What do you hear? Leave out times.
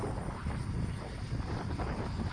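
Small turbine engine of a radio-controlled model jet running: a loud rushing noise under a steady high whine.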